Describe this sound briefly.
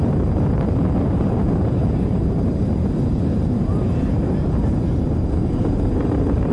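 Falcon 9 Block 5 first stage's nine Merlin 1D engines heard from the ground during ascent after liftoff: a steady, deep, crackling rumble with no breaks.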